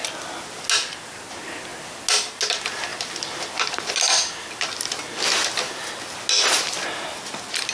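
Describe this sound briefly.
Hand wrench loosening the cast-iron cylinder head bolts on a Ford Model T engine: irregular metallic clicks and clinks as the wrench works each bolt and is moved from bolt to bolt.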